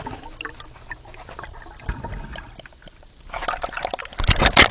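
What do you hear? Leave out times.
Water sloshing and splashing around a camera held underwater in a swimming pool, with scattered knocks as it is handled.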